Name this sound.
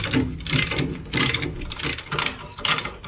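ratchet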